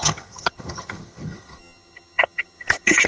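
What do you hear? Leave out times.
Handling noise from a phone held close to its microphone: a run of rustles and sharp clicks.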